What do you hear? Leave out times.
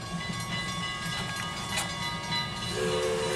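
Steam locomotive's three-chime whistle blowing the grade-crossing signal in long blasts with short breaks, each chord sagging in pitch as it cuts off, as the train approaches the crossing.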